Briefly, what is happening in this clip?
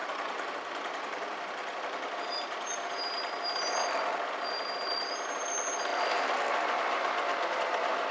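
Yamaha Vino 50cc two-stroke scooter engine idling steadily.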